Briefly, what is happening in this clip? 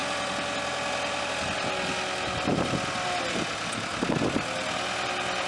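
The Cummins B3.9 four-cylinder diesel of a 1999 SkyTrack 10542 telehandler running as the machine drives slowly.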